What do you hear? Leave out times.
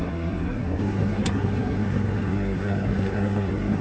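An excavator's diesel engine runs steadily, its note stepping up and down a few times as the hydraulic grapple works, with a few sharp metallic clicks.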